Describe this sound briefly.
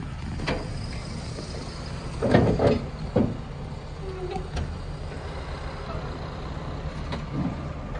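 Diesel engine of a truck hauling a boulder-laden low-loader trailer idling with a steady low rumble, with a few short knocks and thumps.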